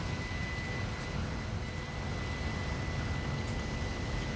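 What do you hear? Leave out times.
Boat engines running steadily: a low rumble with a faint, steady high whine over it.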